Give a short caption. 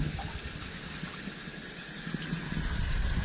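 Handheld shower head spraying water into a bathtub: a steady hiss of running water.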